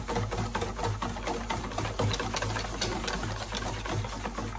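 Wire whisk beating thin crepe batter in a stainless steel bowl: quick, even ticking and scraping of the wires against the metal bowl in a steady rhythm.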